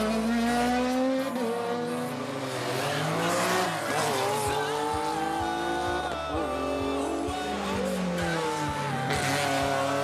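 Race car engines revving hard in succession, pitch climbing and breaking off at each upshift, with some falling sweeps as cars pass or downshift. Tyre squeal comes in at times.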